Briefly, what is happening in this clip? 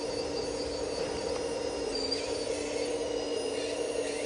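Radio-controlled Liebherr 954 model excavator working: a steady whine of its small electric motors and gears.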